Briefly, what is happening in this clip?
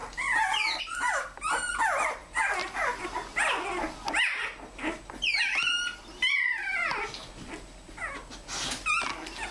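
A litter of young boxer puppies crying: a near-continuous run of short, high-pitched whining cries that slide up and down in pitch, several pups overlapping.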